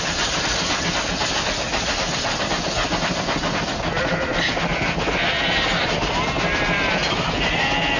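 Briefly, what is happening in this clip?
Several sheep bleating.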